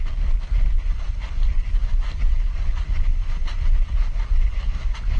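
Wind buffeting a GoPro's microphone strapped to a dog's back, a steady low rumble, with faint irregular scuffs and clicks over it.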